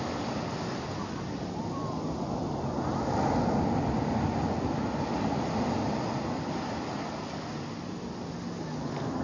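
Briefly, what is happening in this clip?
Rough sea surf breaking on a beach.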